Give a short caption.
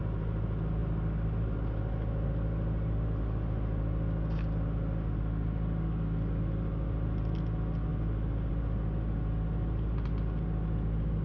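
Excavator's diesel engine running at a steady speed, with a few faint clicks through it.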